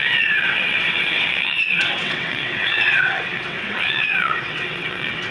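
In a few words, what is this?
cat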